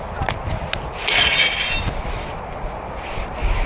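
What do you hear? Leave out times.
A large kitchen knife blade scraping the burnt, blackened crust off a toasted burger bun in repeated scraping strokes, after a couple of sharp clicks and a brief louder scrape.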